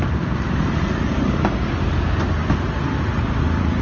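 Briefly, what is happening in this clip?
Steady low rumble of street traffic, with a few sharp knocks scattered through it.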